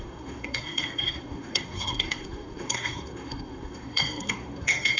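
Metal spoon and fork clinking and scraping against a ceramic plate while eating. Scattered clinks, the sharpest about four seconds in and a quick run of them near the end.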